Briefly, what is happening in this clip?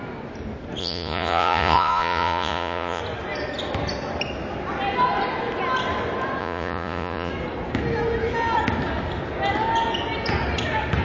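Basketball game sound in a large gym: a basketball bouncing repeatedly on the hardwood court, over indistinct voices from players and crowd that echo in the hall.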